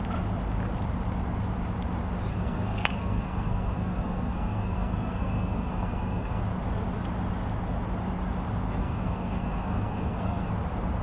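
Steady city background rumble with a constant low hum, like distant traffic; a brief high chirp about two and a half seconds in.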